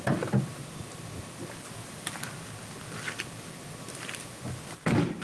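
Ram pickup truck door: two sharp clunks just after the start, then the door shut with a loud thud about five seconds in. Faint clicks and rustles fall between.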